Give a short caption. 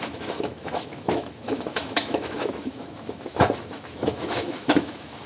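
Scattered small clicks, taps and rustles of a screw being fitted into a cardboard panel and tightened a little by hand.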